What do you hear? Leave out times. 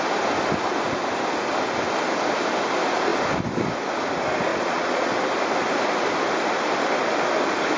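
Steady rushing of a mountain torrent and waterfall, an even wash of water noise.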